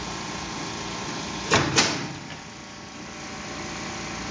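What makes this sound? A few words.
laminator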